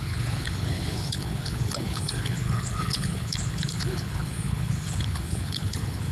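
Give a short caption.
Mouth eating sounds of fruit being bitten and sucked: many short wet clicks, smacks and slurps, irregular, over a steady low hum.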